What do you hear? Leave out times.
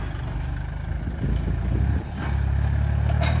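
Kubota L4018's three-cylinder diesel engine running steadily as the tractor pulls a disc plough through dry ground.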